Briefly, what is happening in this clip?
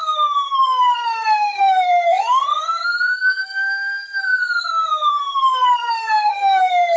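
Fire truck siren wailing as the timer's alarm. Each cycle rises quickly to a high pitch, holds briefly.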